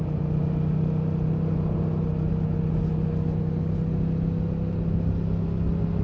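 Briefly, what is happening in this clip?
KTM 890 Duke R's parallel-twin engine pulling at road speed.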